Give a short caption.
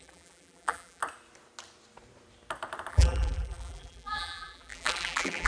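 Table tennis ball clicking sharply as it bounces, several separate clicks, with short shouted voices in the hall.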